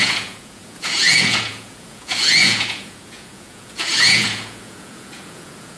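A small competition robot's wheel drive motors whir in four short spurts about a second and a quarter apart, each rising in pitch as the motors spin up, while the robot turns in place during a motor control test. After the fourth spurt only a faint steady background remains.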